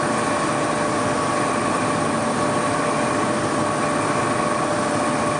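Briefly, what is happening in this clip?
Gas cylinder shot blasting machine running: a loud, steady rush of abrasive shot being thrown at the cylinders inside the blast chamber, with a steady motor whine.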